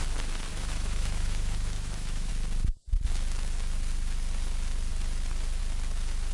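Steady hiss and low hum of an old film soundtrack with no recorded sound on it. About three seconds in, the hiss drops out briefly between two short thumps.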